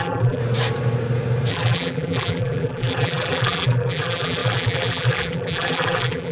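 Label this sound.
airbrush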